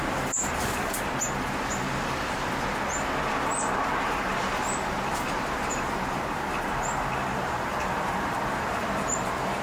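Northern cardinal giving sharp, high chip notes at irregular intervals, about a dozen in all, the loudest about half a second in. A faint steady background noise runs underneath.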